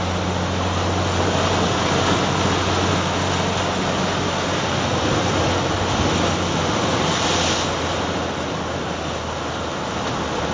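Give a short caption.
Ocean surf washing and breaking over granite shore rocks, the noise swelling and easing with each wave.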